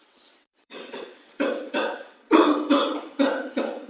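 A person coughing over and over in short, harsh fits, about two coughs a second, starting about a second in and loudest in the middle.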